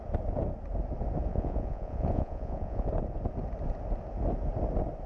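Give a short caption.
Steady wind rush buffeting the camera microphone, over the low rumble of a flatbed tow truck travelling at highway speed.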